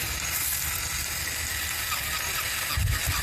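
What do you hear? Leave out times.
Small battery-powered DC gear motor of a homemade toy chainsaw running, its blade rattling and scraping against a shrub's twigs as it cuts.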